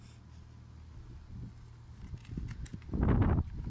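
Wind buffeting the microphone as a low steady rumble, with light rustling and taps from a cardboard snack box being opened and a plastic-wrapped bar of nougat slid out. A louder, rumbling burst of noise comes a little after three seconds in.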